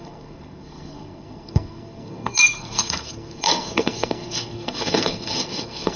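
Glass jars and a metal screw lid clinking and knocking as they are handled over a glass bowl. One sharp ringing clink about two and a half seconds in is the loudest, followed by a run of lighter clicks and taps as a lid is twisted onto a jar.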